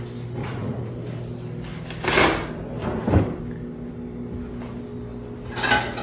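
A wooden kitchen drawer being opened and shut while dishes and cutlery are put away, with a sharp clatter about two seconds in and more clattering near the end. A steady low hum runs underneath.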